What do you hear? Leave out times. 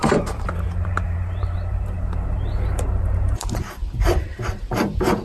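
Masking tape being pulled off the roll, torn and rubbed down onto an aluminium body panel.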